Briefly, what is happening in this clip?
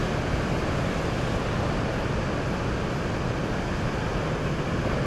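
Steady rush of ocean surf breaking, mixed with wind on the microphone.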